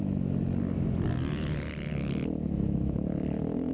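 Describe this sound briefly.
2011 KTM 350 XC-F's single-cylinder four-stroke engine being ridden hard, its pitch rising and falling again and again as it revs up through the gears and backs off.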